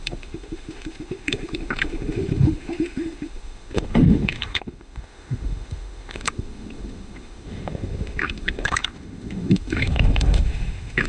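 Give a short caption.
Muffled underwater sound of water moving and bubbling around a submerged camera.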